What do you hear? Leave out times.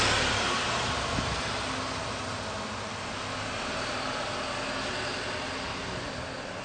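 Isuzu Erga city bus's diesel engine idling, heard from inside the bus.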